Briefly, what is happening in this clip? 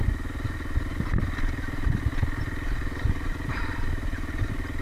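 Dirt bike engine running at low, steady revs while the bike rolls down a rough dirt trail, with frequent knocks and rattles from the bike jolting over bumps.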